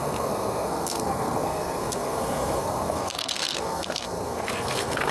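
Steady rush of shallow stream water, with small clicks and taps as pearls are handled against an opened river mussel's shell, mostly in the second half.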